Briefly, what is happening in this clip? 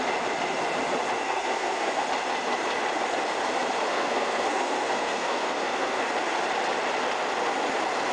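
R68 New York City subway train passing through on the express track without stopping: a steady, loud rush of steel wheels running on the rails.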